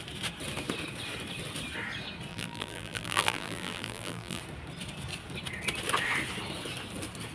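Dry sand-cement balls crumbling in a tub: a steady gritty crunching and crackling, with a few sharper cracks, the loudest about three seconds in.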